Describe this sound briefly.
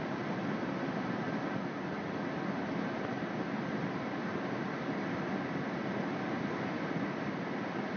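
Steady drone of an aircraft's engines and airflow heard inside the cockpit during the approach descent, unchanging throughout.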